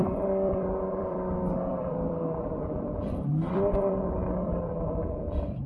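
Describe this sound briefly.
BMW X6 running on the road through an aftermarket TNEER cat-back exhaust. The exhaust note shifts through gear changes.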